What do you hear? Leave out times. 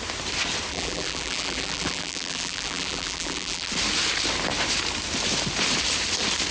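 Irregular rustling and crackling.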